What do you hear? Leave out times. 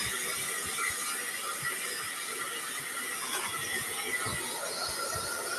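A small powered tool running steadily with a rasping whir as it is worked back and forth over a raccoon pelt to soften the fur, with a few soft knocks from handling.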